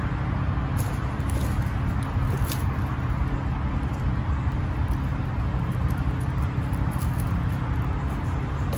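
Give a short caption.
A few faint, scattered snips of hand pruning shears cutting dead tomato stems, with leaves rustling, over a steady low outdoor rumble.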